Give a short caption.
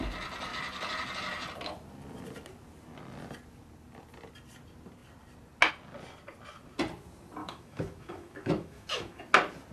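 A few light clicks and knocks as a brake backing plate is handled on a milling machine table.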